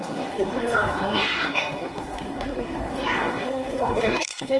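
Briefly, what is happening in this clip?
A group of girls' voices chattering and calling out excitedly all at once.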